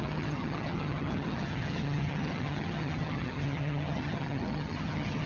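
Wind buffeting the microphone over city street traffic noise with a low engine hum, strongest about halfway through, as a tram comes up along the tracks.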